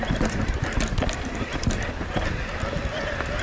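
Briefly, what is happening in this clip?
Electric mountain bike rolling along a dirt singletrack: steady tyre and wind noise with frequent clicks and rattles from the bike over the rough trail.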